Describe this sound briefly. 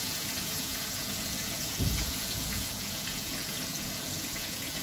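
Breaded chicken strips deep-frying in hot oil in a pan: a steady bubbling sizzle, about two minutes into frying on the first side.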